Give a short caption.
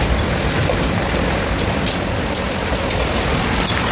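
Hailstorm.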